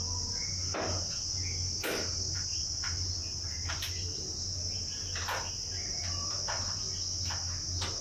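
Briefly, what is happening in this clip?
Steady high-pitched trilling of crickets, unbroken throughout, with a few scattered faint clicks and knocks over it.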